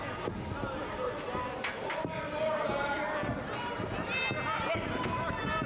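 Thuds on a wrestling ring's canvas, two sharp ones close together about two seconds in and a few lighter ones, over a hall full of crowd voices and shouts.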